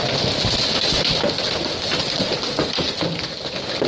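Large hailstones falling and striking a paved patio and metal-and-glass patio furniture: a steady hiss with many irregular sharp knocks and clicks.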